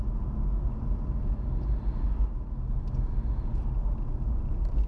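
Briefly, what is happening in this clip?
Car driving, a steady low rumble of road and engine noise heard from inside the cabin.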